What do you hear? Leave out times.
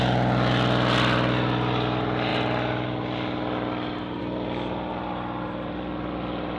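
P-51D Mustang's Packard Merlin V-12 engine at full takeoff power as the fighter lifts off and climbs away, a deep steady propeller-engine drone.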